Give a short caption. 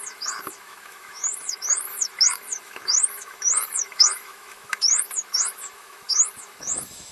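Indo-Pacific bottlenose dolphins whistling underwater: many short, rising whistles in quick clusters, with a few sharp clicks, over a steady low hum.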